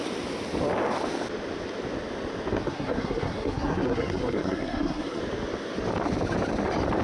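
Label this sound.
wind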